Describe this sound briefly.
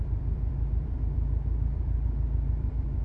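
A vehicle's engine idling with a steady low rumble, heard from inside the cabin.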